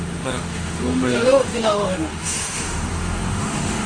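Bus engine droning steadily, heard from inside the passenger cabin, with voices talking over it and a short hiss about halfway through.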